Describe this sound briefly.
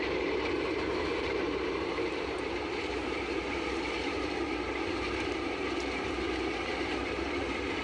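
Boeing 747-400 jet engines running steadily on the ground, a continuous rumble with a faint high whine.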